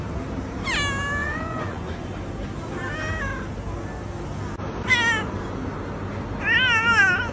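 Tabby cat meowing four times, short separate calls, the last one longer and wavering up and down.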